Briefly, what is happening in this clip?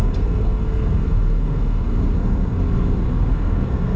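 Steady road and engine rumble inside a moving car's cabin.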